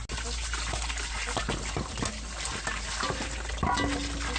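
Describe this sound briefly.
Sweet potatoes being washed by hand in water: splashing and sloshing with frequent knocks and clicks.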